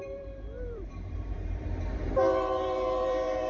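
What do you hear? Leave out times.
Union Pacific diesel locomotive's multi-tone horn sounding as it passes close by.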